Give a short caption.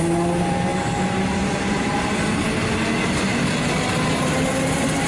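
Comeng electric suburban train.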